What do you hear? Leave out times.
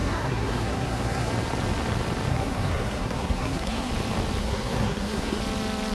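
Quadcopter drone's electric motors and propellers running, heard from the drone's own camera as a loud steady whir over rushing air.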